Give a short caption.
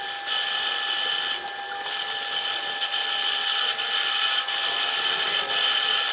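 Metal lathe running with a steady whine while a cutting tool turns down a metal workpiece held in its chuck.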